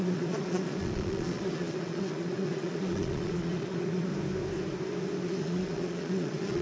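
Bees of a colony nesting in a hollow tree trunk, buzzing in a steady hum, with a low rumble swelling and fading underneath.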